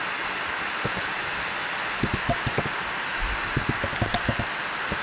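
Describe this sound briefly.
Typing on a computer keyboard.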